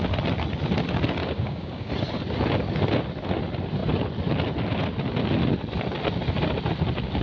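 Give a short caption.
Wind buffeting the microphone of a moving motorcycle, mixed with the bike's running engine and road rumble.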